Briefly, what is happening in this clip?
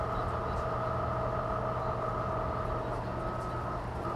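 2004 New Flyer DE60LF articulated hybrid bus with a Caterpillar C-9 ACERT diesel and GM-Allison EP50 hybrid drive, running steadily with its HVAC off.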